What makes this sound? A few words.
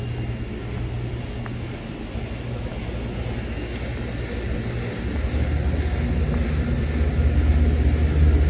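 machine hum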